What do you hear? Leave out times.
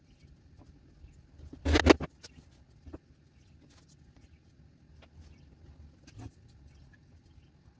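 Light handling sounds of a woodworking glue-up: scattered soft clicks and taps of a glue bottle and cedar pieces on the bench.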